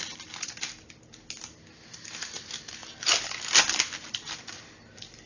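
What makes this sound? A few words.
foil wrapper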